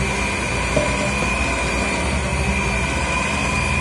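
Electric hand mixer running steadily, its beaters whisking runny cake batter in a bowl, with a steady high whine from the motor. A brief click about a second in.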